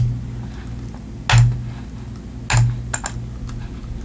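A few isolated clicks of a computer mouse and keyboard, the loudest about one and a half seconds in and another near the three-second mark.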